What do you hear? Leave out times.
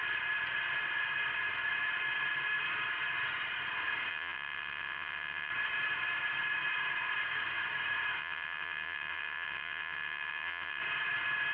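Wheel Horse garden tractor running steadily under load while pulling a plough, its engine and drivetrain giving an even drone with a high, steady whine over it.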